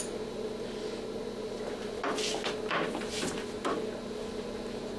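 Anesthesia equipment being handled while the dog is intubated and hooked up to the breathing hose: about four sharp clicks and knocks between two and four seconds in, over a steady hum.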